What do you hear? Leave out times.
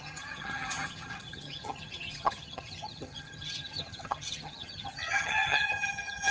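Chickens calling: chicks peep again and again, and hens cluck on and off.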